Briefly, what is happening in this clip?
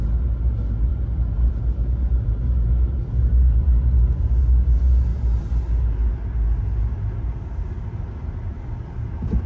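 Car cabin noise while driving slowly.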